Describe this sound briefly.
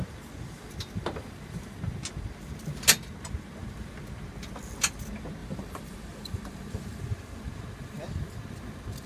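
Sounds aboard a sailing yacht under way: a steady low rumble, with scattered sharp clicks and knocks from deck hardware as the crew works the lines.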